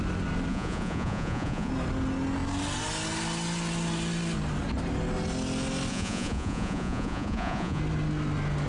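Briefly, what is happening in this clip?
Drift car's engine, heard from inside the cabin, revving up and down through the corners, with about four bursts of tyre squeal as it slides.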